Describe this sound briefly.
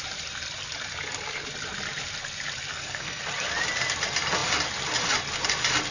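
Water from a faucet pouring into a plastic laundry tub and running down its drain, a test of the drain just cleared of a grease blockage.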